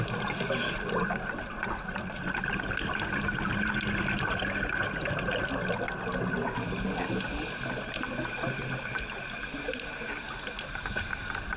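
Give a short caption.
Underwater sound picked up by a diver's camera in its housing.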